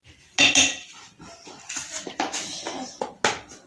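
A metal spoon clinking and tapping against dishes while spices are added, a sharp double clink about half a second in, then a few lighter knocks.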